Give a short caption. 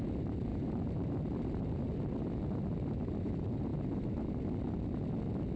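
Aircraft in flight: a steady, loud rush of wind and engine noise, picked up by a camera mounted outside on the plane's belly.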